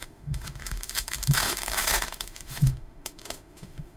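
A 2021 Panini Select baseball card pack wrapper being torn open and crinkled, a dense crackle lasting about a second and a half. A short soft thump follows near the end.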